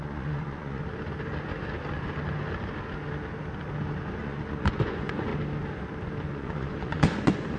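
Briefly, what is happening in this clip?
Fireworks display: aerial shells bursting with sharp bangs.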